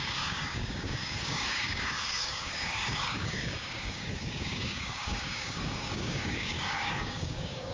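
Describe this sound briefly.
A pair of Eurofighter Typhoons' twin EJ200 turbofan jet engines running at high power as the two jets roll away down the runway: a loud, steady jet roar with a rough, uneven low rumble underneath.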